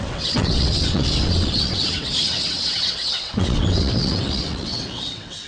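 The deep rumble of an underground blasting charge dies away, then a flock of white cockatoos chatters and screeches, with two more deep thumps about a half and three and a half seconds in. Everything fades out near the end.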